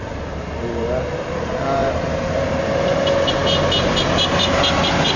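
A bus engine growing steadily louder as the bus draws up and passes close by, over general road traffic. For about two seconds midway there is a rapid high ticking.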